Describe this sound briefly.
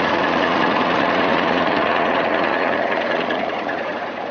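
Engine running loud and close, with a dense knocking rattle.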